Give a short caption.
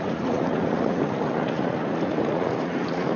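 Steady harbour-side ambience: wind buffeting the microphone over water lapping, with faint small ticks and no distinct engine or voice.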